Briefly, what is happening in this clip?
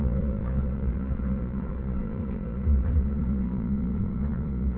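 Stadler RABe 515 electric multiple unit running, heard from inside the driver's cab: a steady low rumble of wheels on rail, with a motor whine that falls slowly in pitch.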